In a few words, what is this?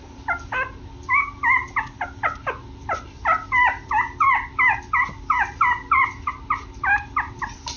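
puppy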